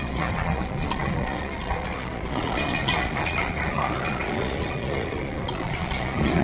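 Hospital corridor ambience: a steady low hum with scattered light clinks and taps.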